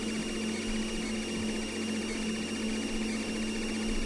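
Steady electrical hum with hiss, unchanging throughout: the background noise of the recording between the narrator's sentences.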